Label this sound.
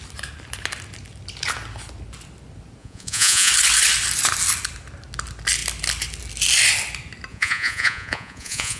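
beads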